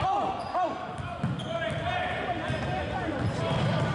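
Basketball bouncing on a wooden gym floor during live play, with players' and spectators' voices calling out across a large gym.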